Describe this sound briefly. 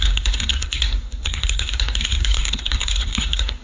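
Fast, continuous typing on a Kei R1 custom mechanical keyboard fitted with lubed, filmed Ergo Clear tactile switches on a polycarbonate plate. The keystrokes clack in a dense stream.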